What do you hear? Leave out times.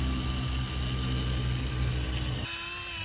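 Small electric motor and gearbox of a homemade toy tractor whirring steadily as it pulls a cultivator through sand.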